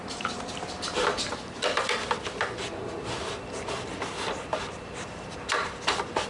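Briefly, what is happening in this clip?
Mini pig working a plastic puzzle treat feeder with its snout: scattered plastic clicks and knocks as the sliding and lifting pieces move.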